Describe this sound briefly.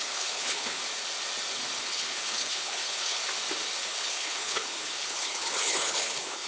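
Belt grinder running with a steel knife blade pressed against its abrasive belt: a steady grinding hiss.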